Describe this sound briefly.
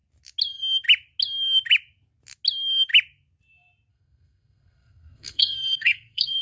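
A caged tailorbird (the 'prenjak kepala merah' of Indonesian bird keepers) singing in runs of two to four loud, sharp notes that each drop in pitch, with short pauses between runs.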